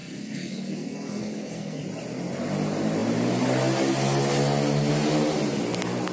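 A motor vehicle's engine passing close by: it grows louder and climbs in pitch as it approaches, then drops in pitch and fades as it moves off. A couple of sharp clicks come near the end.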